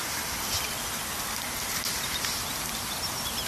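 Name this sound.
outdoor ambience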